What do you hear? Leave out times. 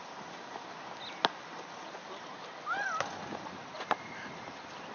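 A basketball bouncing on a concrete court: a few sharp knocks at uneven intervals.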